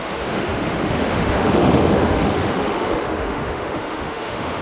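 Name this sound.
ocean waves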